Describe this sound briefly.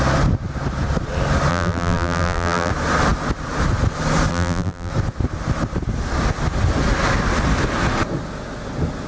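Four-wheel-drive car driving with its window down: the engine runs under wind buffeting the microphone and the rush of floodwater.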